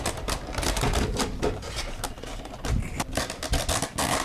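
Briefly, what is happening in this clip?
Cardboard box and clear plastic packaging handled by hand: irregular knocks, clicks and thunks.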